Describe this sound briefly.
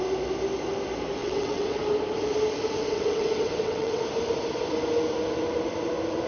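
Transperth A-series electric multiple-unit train pulling out of an underground platform into the tunnel. The wheels hiss on the rail, and a whine rises slightly in pitch over a steady hum.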